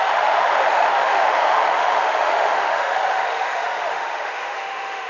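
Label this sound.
crowd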